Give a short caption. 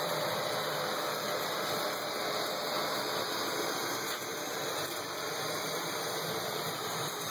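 Neato robot vacuum running, a steady whir of its suction fan and brushes.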